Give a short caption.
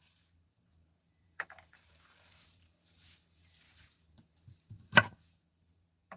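A knife chopping beetroot on a cutting board.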